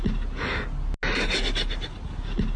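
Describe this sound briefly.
A cat sniffing at a socked foot.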